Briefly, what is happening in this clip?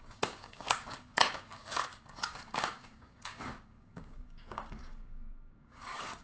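A sealed box of trading cards being torn open by hand: a quick run of sharp rips and clicks of wrapper and cardboard.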